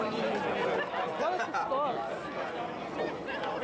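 Several people talking and calling out at once on an open field, their voices overlapping.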